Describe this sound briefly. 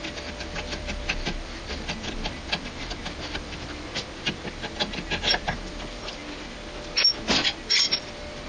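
Light metallic clicking and ticking as a bolt is worked by hand out of the clamp that holds the steering knuckle to the front shock absorber.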